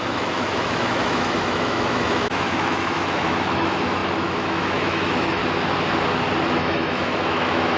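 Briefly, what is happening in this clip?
Airbus A320 jet engines running at taxi power on the runway: a steady roar with a low hum underneath.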